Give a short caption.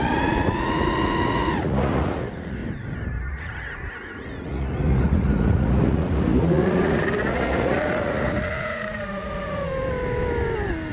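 FPV quadcopter's brushless motors and propellers whining in flight, heard from the onboard camera, the pitch sweeping up and down with the throttle.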